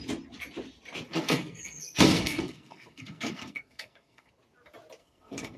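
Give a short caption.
A door sliding and rattling.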